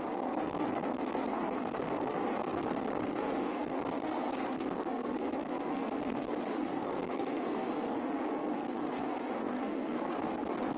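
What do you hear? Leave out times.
Steady rushing noise picked up on board a Cularis electric RC motor glider in flight: air rushing past the airframe in strong wind.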